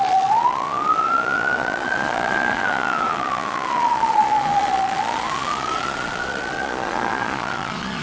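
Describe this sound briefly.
Siren of a Mercedes-Benz Sprinter police van on wail: the pitch climbs quickly.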